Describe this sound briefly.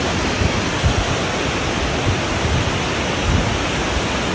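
Waterfall pouring over a rock ledge: a steady, even rush of falling water, with a few soft low bumps.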